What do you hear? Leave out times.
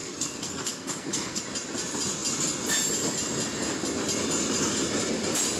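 Freight train cars rolling past a grade crossing, their wheels clacking steadily over the rails.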